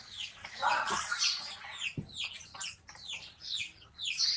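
Small birds chirping: quick, repeated short chirps that fall in pitch, a few a second, with a single soft knock about two seconds in.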